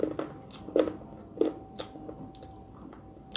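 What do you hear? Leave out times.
Coloured slate pencil sticks being bitten and chewed: a series of short, sharp, irregular crunches.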